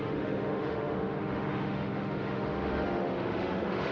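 Propeller aeroplane engine droning steadily and loudly, with a rushing hiss over it.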